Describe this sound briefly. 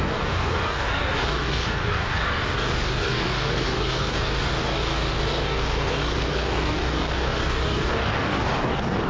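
Go-kart engine running at speed, its pitch rising and falling as the throttle changes, with wind buffeting on the microphone.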